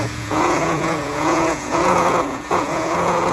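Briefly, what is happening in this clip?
Vacuum cleaner running, its hose nozzle worked over a car's floor, with a steady whine that wavers in pitch and dips briefly a few times.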